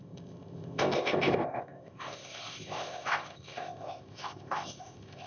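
Wooden spoon stirring raw rice as it is sautéed in a nonstick frying pan: a louder rasping scrape about a second in, then irregular scraping and rattling of the grains against the pan. The rice is being toasted in fat before the beans and water go in.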